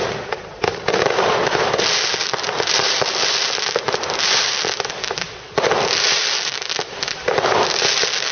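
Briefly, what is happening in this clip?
Fireworks display firing: rapid, nearly continuous pops and crackling as many shots launch and burst in quick succession.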